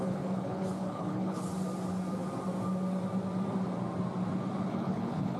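Comeng electric suburban train moving along an underground station platform: a steady rumble with a constant low hum, and fainter whining tones above it.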